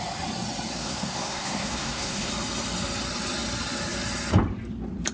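Kitchen faucet running a stream of hot water into a ceramic mug, shut off suddenly about four and a half seconds in. A few light clicks follow.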